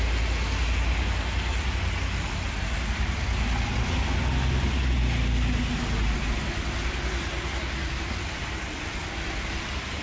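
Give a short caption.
City buses pulling past close by on a wet street.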